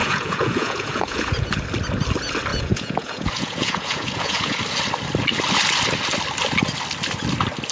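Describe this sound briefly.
Legs wading through shallow river water: irregular sloshing and splashing with each stride.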